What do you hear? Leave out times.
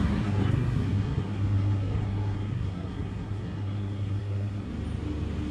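A motor vehicle's engine running with a steady, low rumble.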